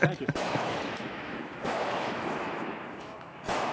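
Two rifle shots about two seconds apart, heard at a distance. Each starts suddenly and trails off slowly. They come from .308 F-TR target rifles being fired at 1,000 yards.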